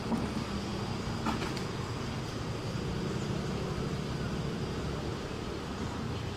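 Steady low rumble of road traffic, with a couple of short clicks in the first two seconds.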